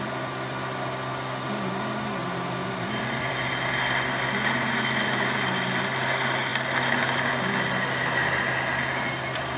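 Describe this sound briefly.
Manual lathe running with a steady motor hum while a boring tool cuts the centre bore of a gear blank.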